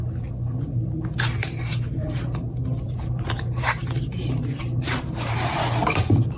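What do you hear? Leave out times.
Hands opening a kraft cardboard glasses box: scattered light clicks and rubbing of cardboard.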